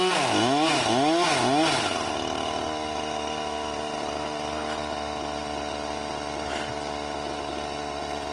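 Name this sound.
chainsaw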